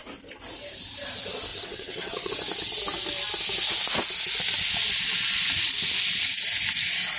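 Shaken soda can fizzing and foaming out into a stainless steel sink, a steady hiss that builds and then fades near the end. A single sharp knock about four seconds in, the loudest moment.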